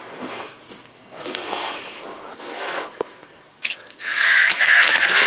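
Rustling, brushing handling noise as a plush toy is moved close against the microphone. It gets much louder about four seconds in, with scattered clicks.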